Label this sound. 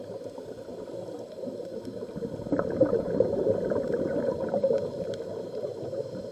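scuba bubbles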